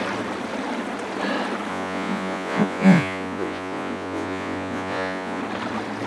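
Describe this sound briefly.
Water rushing and lapping around sprint racing kayaks.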